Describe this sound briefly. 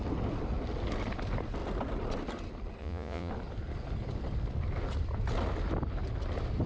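Wind buffeting an action camera's microphone over the rumble and rattle of a mountain bike ridden fast downhill on a rough dirt trail, with frequent knocks from bumps and rocks.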